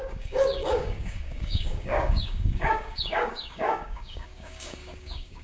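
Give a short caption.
Dogs barking and yipping in play.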